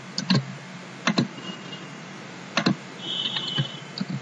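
Computer mouse and keyboard clicks: several sharp clicks, mostly in quick pairs, over about three seconds, then a few fainter ones, as text is selected, copied and a browser tab is switched.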